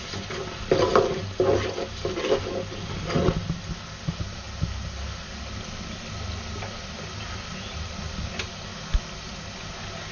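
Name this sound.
frying food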